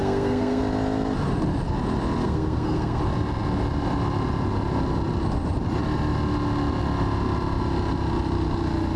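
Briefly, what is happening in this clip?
Ducati Streetfighter 1098S's 1099 cc L-twin engine heard from on board. It revs up and down repeatedly through a series of bends, over steady wind noise on the microphone.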